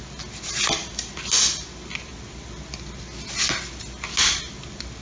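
Trading cards being flipped through by hand, one card at a time: four short, sharp snaps of card stock as cards are slid off and moved across the stack.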